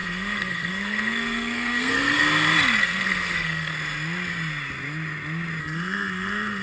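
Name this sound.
snowmobile engine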